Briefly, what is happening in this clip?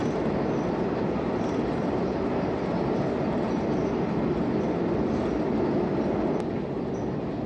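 Steady rumble of a moving train, heard from inside the carriage, with scattered faint clicks.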